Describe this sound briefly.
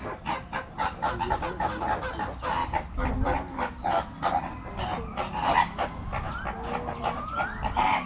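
A flock of birds calling over and over in short clucking and honking notes.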